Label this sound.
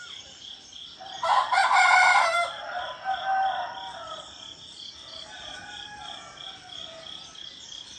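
rooster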